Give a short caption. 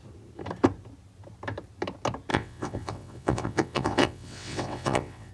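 Irregular small clicks, knocks and rattles of hands working parts and tools around the clutch pedal assembly under the steering column, over a faint steady low hum.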